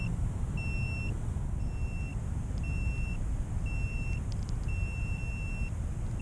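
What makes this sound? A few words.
drone buzzer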